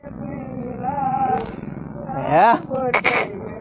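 An elderly man singing unaccompanied in a drawn-out, wavering voice, with a loud rising note about two and a half seconds in.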